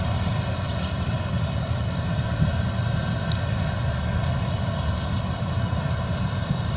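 Claas Lexion 770 TT combine harvester working a field, its engine and threshing machinery giving a steady low drone with a faint even whine above it.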